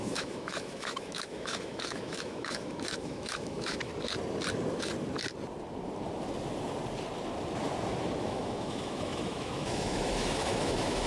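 Waves washing on a shingle beach, with wind buffeting the microphone and swelling about two-thirds of the way through. In the first half a run of about a dozen sharp, light clicks comes at a little over two a second.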